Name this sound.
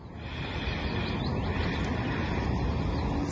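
wind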